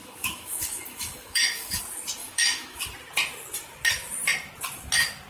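Metal spoon striking and scraping inside a small stainless steel tumbler: a run of sharp, ringing metallic clinks, about one or two a second.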